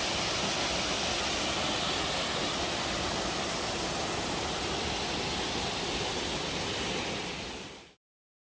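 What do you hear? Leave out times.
Long Creek Falls, a waterfall, with the creek below it.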